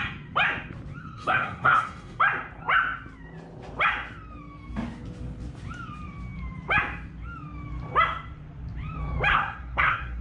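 Small dog barking in short, high yaps, about a dozen of them at irregular intervals.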